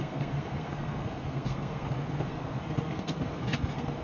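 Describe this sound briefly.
Paper pages, photocards and glossy holographic sleeves of a photobook set rustling, scraping and clicking as they are handled, over a steady low hum.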